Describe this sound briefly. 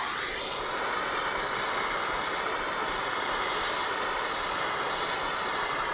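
Propane torch flame burning with a steady hiss while it scorches the face of a wooden sign.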